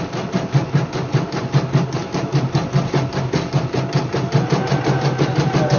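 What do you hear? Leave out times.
CNY portable embroidery machine stitching a design: a fast, even run of needle strokes over the steady hum of its motor.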